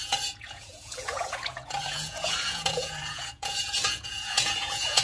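Metal spoon stirring milk in a stainless steel pot, swishing through the liquid with light clinks and scrapes against the pot's sides, as rennet is mixed into the warm milk for cheesemaking.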